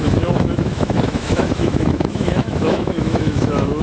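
Strong, cold katabatic wind, around 100 km/h, buffeting the microphone in a loud, steady rush, with a faint wavering whistle rising and falling.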